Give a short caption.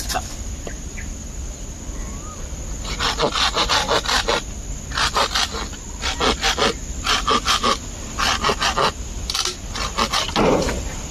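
Hand saw cutting through a green bamboo pole in several spells of quick back-and-forth strokes.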